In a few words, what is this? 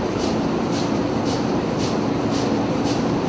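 diesel engine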